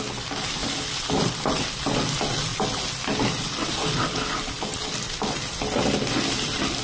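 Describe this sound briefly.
Chopped capsicum, green chillies and onion frying in hot oil in a kadhai, with a steady sizzle. A wooden spatula scrapes and taps against the pan again and again as the vegetables are stirred.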